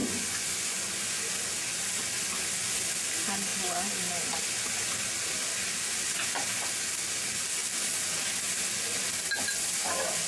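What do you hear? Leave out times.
Stir-frying in a wok: a steady sizzle of food frying in hot oil, broken by frequent short clinks and scrapes of a utensil against the pan.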